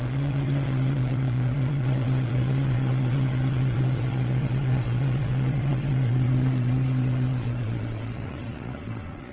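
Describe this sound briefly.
Tiller-steered outboard motor on a small aluminium boat running steadily under way at speed.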